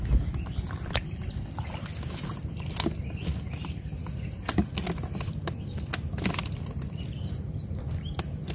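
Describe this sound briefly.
Freshly caught fish flapping in a plastic crate, making irregular light taps and slaps against the plastic over a steady low rumble.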